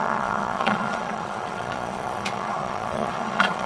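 A machine running steadily: a low, even hum under a hiss, with a few faint clicks.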